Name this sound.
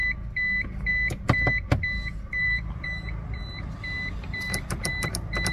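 car chime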